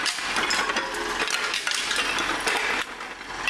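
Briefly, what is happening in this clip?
Clay roof tiles clinking, clattering and breaking as they are worked loose and dropped from an old tiled roof, many sharp knocks over a continuous rustling clatter. A steady low hum runs underneath.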